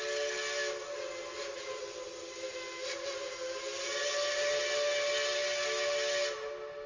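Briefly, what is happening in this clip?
A steady hiss.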